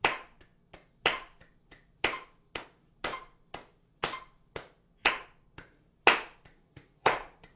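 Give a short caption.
Hand claps along with a metronome beeping at 60 BPM, a loud accented clap on each beep and quieter claps between.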